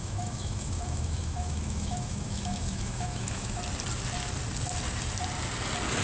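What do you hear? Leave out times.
Water from a garden hose spraying and pattering onto plants and soil, a steady splashing hiss.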